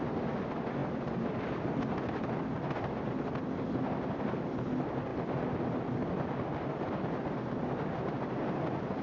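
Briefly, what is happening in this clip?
Steady wind rush on the microphone of a motorcycle riding at road speed, with a faint engine hum underneath that comes and goes.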